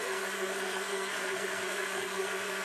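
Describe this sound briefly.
Electric blender running steadily at speed with an even motor hum, beating egg while oil is drizzled in to emulsify it into mayonnaise.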